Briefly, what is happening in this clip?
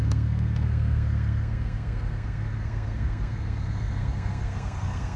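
Paramotor engine and propeller droning as it flies low past.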